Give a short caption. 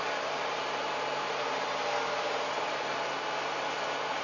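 Kubota 75-horsepower tractor's diesel engine running steadily under way, heard from inside the closed cab.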